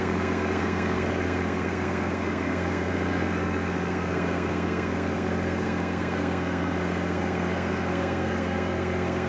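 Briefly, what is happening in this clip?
Popopô riverboat's diesel engine running at a steady speed, over the rush of water churned up by the boat.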